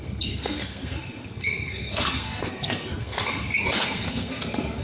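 A doubles badminton rally: about seven sharp racket strikes on a shuttlecock in quick succession, with short squeaks of shoes on the court mat.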